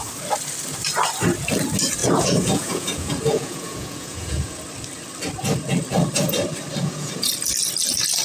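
A spatula stirring chicken curry in a metal kadhai just after water has been added: wet sloshing with scattered scrapes and knocks on the pan. Near the end the watery gravy hisses and bubbles in the hot pan.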